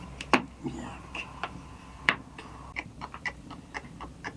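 Light wooden clicks and knocks as small cut wooden blocks are set down and stacked on one another, mixed with the crackle of a wood fire burning under an iron griddle. The clicks are irregular, with a couple of sharp ones early and a quicker run of lighter ones in the second half.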